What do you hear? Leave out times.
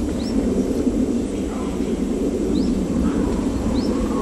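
Woodland ambience: a steady low rumbling noise with four short, high, rising bird calls spread through it.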